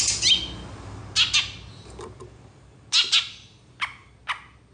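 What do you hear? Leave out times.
Long-tailed shrike singing.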